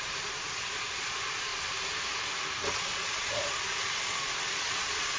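Pork trotters and turkey neck pieces sizzling in lard in a pressure cooker: a steady frying hiss.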